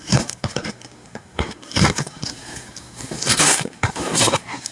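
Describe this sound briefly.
Hands picking, scratching and tearing at the packing tape and flaps of a cardboard shipping box: irregular clicks, scrapes and short rasps.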